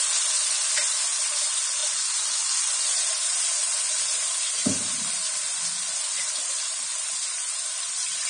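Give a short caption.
Shallots, garlic and a ground paste frying in hot oil in a metal kadai, giving a steady sizzle.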